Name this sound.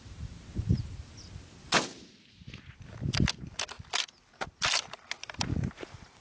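rifle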